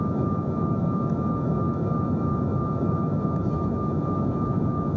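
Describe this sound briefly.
Steady airliner cabin noise in a Bombardier CRJ900: the rush of air and engine noise from its rear-mounted GE CF34 turbofans, with a steady whine on top.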